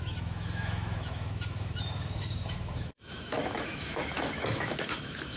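Outdoor rural ambience with a steady low hum and a bird calling faintly. About three seconds in this gives way to a run of light clicks, taps and rustles as cups, utensils and plastic bags are handled on a wooden deck.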